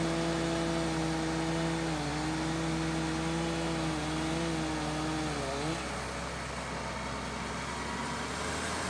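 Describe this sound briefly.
Old wheel loader's diesel engine throttled up as the machine turns and drives, its pitch holding with small dips and rises.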